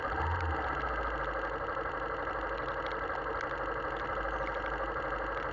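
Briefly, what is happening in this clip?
Motorcycle engine idling at a standstill in heavy rain, with the steady hiss of the downpour.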